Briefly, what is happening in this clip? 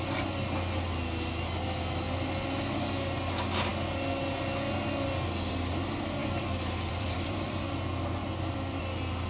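Case CX240 excavator's diesel engine running steadily, with a wavering whine, as its hydraulic crusher jaws work concrete rubble; a few short sharp cracks.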